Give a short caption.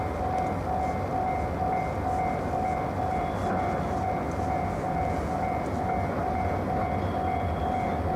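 A DD51 diesel-hydraulic locomotive hauling loaded tank wagons rumbles in at low speed, its engine drone growing louder as it draws near. A steady, rapidly pulsing ringing tone runs over it throughout.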